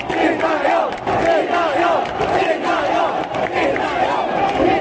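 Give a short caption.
Football crowd in the stands shouting and cheering, many voices overlapping.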